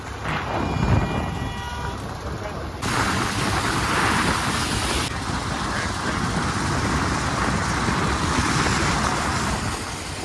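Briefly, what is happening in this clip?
Royal Enfield Bullet's single-cylinder engine running under way.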